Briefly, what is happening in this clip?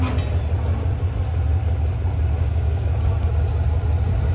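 Diesel-electric locomotive GEA 4523 running with a heavy low rumble as it shunts a train.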